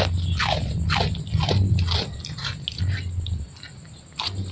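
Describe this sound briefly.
Indian street dog biting and chewing crunchy cookies.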